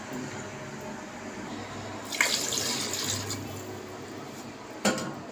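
Water poured from a glass into a pot of masala, splashing for about a second. A single sharp knock comes near the end.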